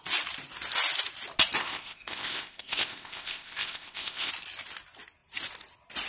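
A sheet of baking paper crinkling and rustling in quick, irregular bursts as hands press and fold it into a metal baking tin.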